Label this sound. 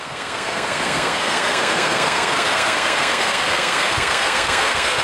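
sea waves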